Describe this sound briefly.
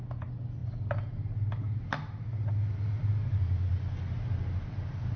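A plastic blister pack of AAA batteries is handled and the batteries are pushed into a small ballistic chronograph's battery compartment.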